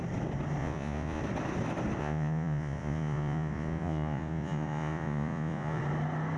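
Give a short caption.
Motorboat engine running hard at speed.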